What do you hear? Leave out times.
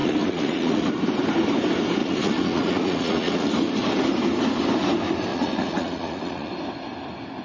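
An express passenger train's coaches rolling past at moderate speed, wheels clattering on the rails in a dense, steady rumble.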